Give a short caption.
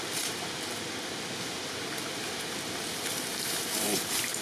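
Steady rush of shallow river water flowing.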